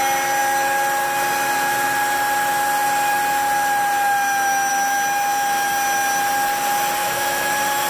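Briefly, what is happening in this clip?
CNC router spindle driving a large carbide surfacing bit as it planes a mesquite-and-epoxy slab: a steady high whine over the hiss of the cut and the dust extraction.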